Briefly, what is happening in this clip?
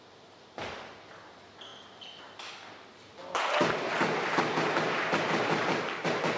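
Table tennis rallies: the ball clicks sharply off bats and table in two short exchanges.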